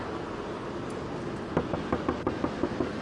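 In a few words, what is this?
vehicle noise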